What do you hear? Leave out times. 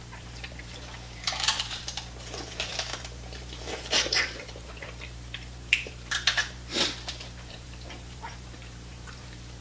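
Close-up eating sounds of a seafood boil: quiet chewing and biting, with scattered short clicks and crackles as crab legs are picked apart.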